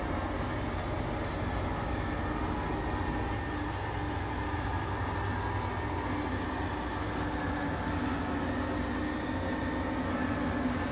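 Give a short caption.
Motorhome slide-out motor running steadily with a whine and hum as it extends the front living-room slide room.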